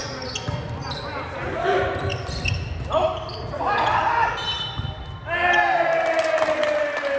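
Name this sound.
volleyball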